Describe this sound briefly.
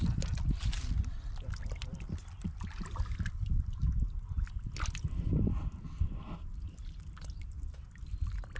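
Hands groping through shallow muddy water and mud, with irregular sloshing, squelching and small splashes over a steady low rumble.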